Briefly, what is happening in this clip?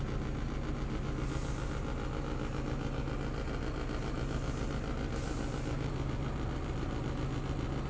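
Iveco Trakker 360 concrete mixer truck's diesel engine idling steadily, heard from inside the cab.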